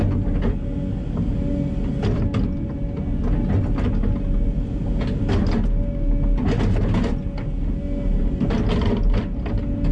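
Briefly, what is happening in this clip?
Hidromek 140 hydraulic excavator heard from inside its cab: engine and hydraulics running steadily while the boom and bucket work soil, with frequent irregular clicks, knocks and rattles.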